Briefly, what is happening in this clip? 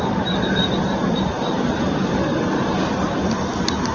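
Boeing 737-800's CFM56-7B turbofan engines running as the airliner rolls out along the runway after landing: a steady noise with a faint high whine.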